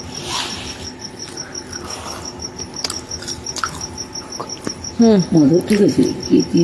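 A cricket chirping in an even, rapid train of high chirps, with a few light clinks (the sharpest about four seconds in) and a brief low voice near the end.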